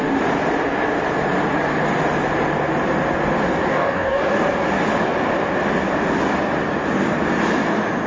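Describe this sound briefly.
Metro train running alongside the platform, its electric motors' whine rising in pitch as the noise grows louder, over a steady low hum.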